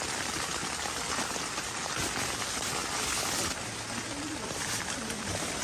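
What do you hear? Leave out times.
Heavy rain pattering steadily on a tent, heard from inside. A few sharp clicks from a folding camping cot's frame and legs being fitted.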